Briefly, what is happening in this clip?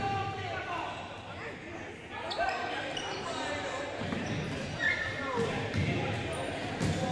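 Dodgeball game on a hardwood gym court.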